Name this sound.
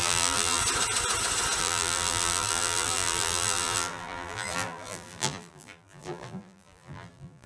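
lawn tractor engine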